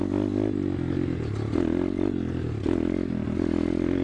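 2019 Thumpstar 140cc pit bike's single-cylinder four-stroke engine running on throttle during a wheelie. The revs hold fairly steady, with small rises and dips.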